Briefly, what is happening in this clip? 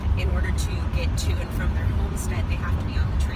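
Steady low rumble of a vehicle driving on a wet highway, its engine and tyre noise heard from inside the cabin, with faint, indistinct voices underneath.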